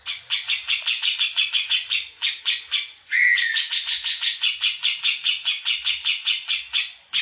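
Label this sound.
bulbul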